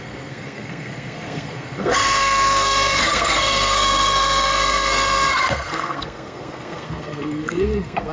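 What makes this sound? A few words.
log splitter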